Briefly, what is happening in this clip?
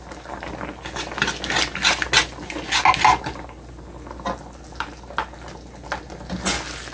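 Metal ladle and spoon scraping and clinking against a metal wok while stirring a cream sauce, in irregular bursts with short pauses between, each hard scrape giving a brief metallic ring.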